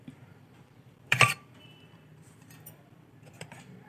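Stainless steel kitchenware clinking while a decoction is strained through a tea strainer: one loud, sharp knock about one and a half seconds in, then a few light taps near the end.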